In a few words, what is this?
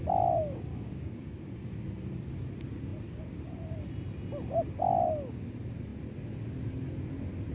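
dove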